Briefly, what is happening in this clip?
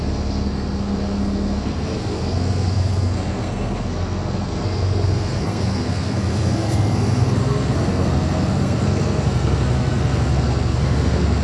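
Inside a 2009 NABI 416.15 transit bus on the move: its Caterpillar C13 ACERT diesel engine and ZF Ecomat six-speed automatic transmission are running under way. The engine note holds steady for long stretches and changes pitch a few times.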